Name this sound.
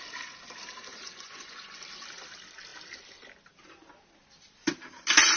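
pouring water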